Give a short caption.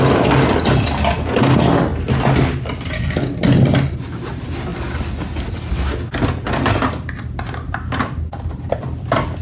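Loose hard plastic toy parts of a vintage Micronauts Battle Cruiser rattling and knocking together in a cardboard box as the box is handled and moved, with the cardboard scraping.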